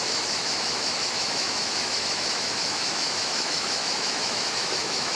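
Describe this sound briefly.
Shallow rocky stream rushing over stones, a steady, even sound of running water.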